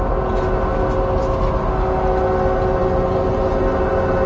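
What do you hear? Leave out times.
Ship's anchor windlass starting up and running with a steady whine over a low rumble.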